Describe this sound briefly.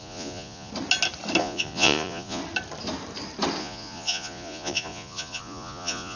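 Slotted metal spoon stirring boiled chicken pieces in an aluminium pot, with irregular scrapes and clinks against the pot over a low hiss from the hot liquid.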